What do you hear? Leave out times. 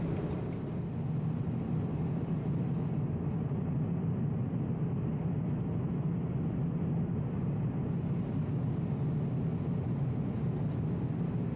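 Steady low cabin drone of a Boeing 777-300ER in cruise flight: the constant rumble of engines and airflow heard inside the passenger cabin.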